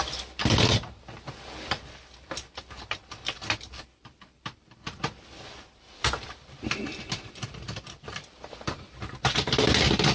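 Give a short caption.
Plastic circuit breakers on a fuse box rail being worked loose with a screwdriver: irregular clicks and ticks of plastic and metal, with a few louder bursts of clattering knocks.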